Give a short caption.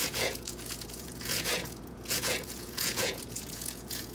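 Kitchen knife chopping green onions on a cutting board.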